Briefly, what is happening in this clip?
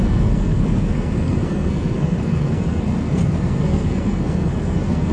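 Heavy truck's diesel engine running with a steady low rumble, heard from inside the cab.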